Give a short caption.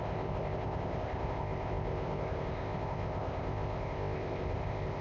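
Singapore MRT train running steadily at speed: a continuous rumble of wheels on rail with faint steady tones above it.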